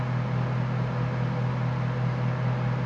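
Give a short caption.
A steady low hum with an even, fan-like whir and hiss, unchanging throughout, from the bench equipment running during a long AM transmission.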